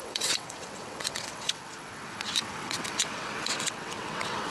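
Sharp metallic clicks and ticks at irregular intervals, about a dozen, from a folding knife being handled, over a soft steady hiss.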